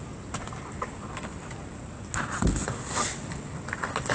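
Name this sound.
pet movement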